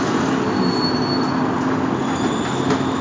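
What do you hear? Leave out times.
Route bus running, heard from inside.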